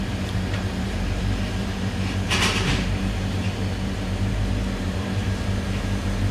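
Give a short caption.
Steady low electrical hum of a convenience store's freezers and refrigerated display cases.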